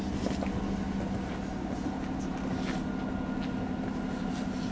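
Cabin sound inside a JR Kyushu 103-1500 series electric train car: a steady low hum with a fainter high steady tone and a few faint ticks, with no rising or falling motor pitch.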